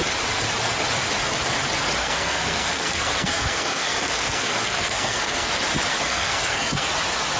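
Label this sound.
rain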